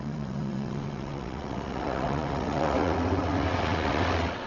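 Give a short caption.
Car engines running.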